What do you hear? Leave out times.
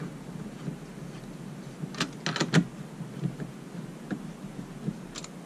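Small metallic clicks and ticks of a nut driver turning down the nuts that hold an intake block-off plate on a chainsaw crankcase.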